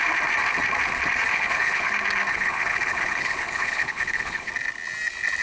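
Align T-Rex 700E electric RC helicopter's brushless motor and rotor running on the ground, heard through the onboard camera's microphone as a steady high whine with hiss. It slowly fades and cuts off near the end.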